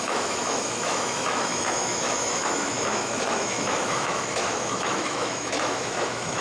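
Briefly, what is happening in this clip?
Horse walking on the dirt footing of an indoor arena, its hoofbeats falling in a steady, even rhythm.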